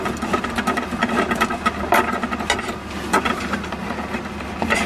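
A kitchen knife sawing through a crusty sourdough loaf: irregular rasping strokes and sharper knocks as the blade goes through the crust and meets the board, over a steady hum.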